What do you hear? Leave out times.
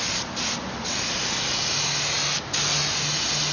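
Gravity-feed paint spray gun hissing as it sprays UV clear coat onto a headlight lens.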